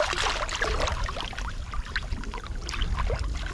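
Irregular splashing and sloshing of shallow water, with wind rumbling on the microphone.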